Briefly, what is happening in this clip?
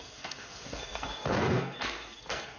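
A kitchen garbage can being bumped into.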